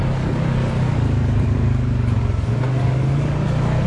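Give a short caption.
ATV engine running steadily while riding along a trail.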